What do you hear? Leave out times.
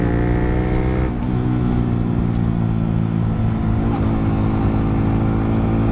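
Yamaha R15M's single-cylinder engine heard from the saddle, accelerating through the gears: the pitch climbs in each gear and drops at each upshift, several times over.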